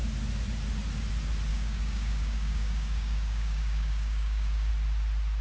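Loud, steady hiss of white noise, like static, over a deep constant rumble, unchanging throughout.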